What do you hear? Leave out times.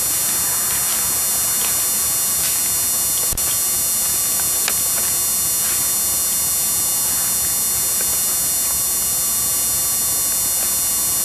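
Steady hiss and high whine of an old camcorder's own recording noise.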